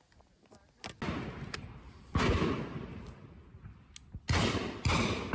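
A string of about six shotgun shots, each trailing off in a long echo. Two fainter ones come just over half a second in, a loud one about two seconds in, and three more in quick succession near the end.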